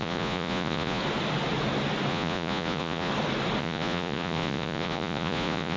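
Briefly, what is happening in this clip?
Small stream rushing steadily over rocks in a shallow cascade, an even unbroken wash of water noise.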